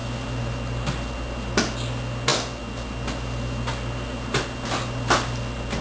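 Several short, sharp taps at irregular spacing, about seven in all, over a steady low hum.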